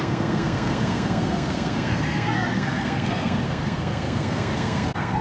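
Steady road traffic noise with indistinct voices of a gathered crowd mixed in.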